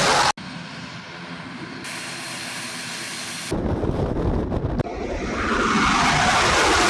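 Aircraft engine noise in quick cuts. First a steady engine drone, then louder turboprop noise, heavy in the low end, from an ATR 72-600 on the runway. Last, a rush of aircraft noise that swells to its loudest near the end.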